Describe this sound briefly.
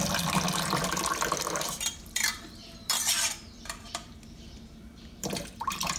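Soaking water pouring out of a stainless steel pot of softened rice noodles into a plastic basin in a sink, in two long pours.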